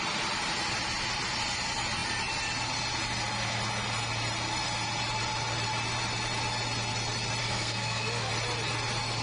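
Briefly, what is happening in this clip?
Band sawmill running steadily: a mechanical hum with a high, steady whine.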